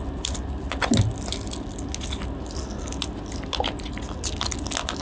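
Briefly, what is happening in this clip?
Close-miked eating sounds of grilled lobster: many quick clicks and crackles as meat is pulled from the shell and dipped in sauce, along with chewing.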